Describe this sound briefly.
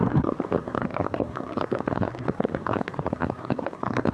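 Steady rain falling, with many individual drops striking close by as sharp ticks.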